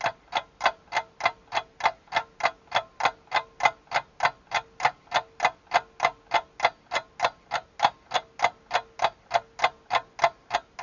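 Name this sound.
ticking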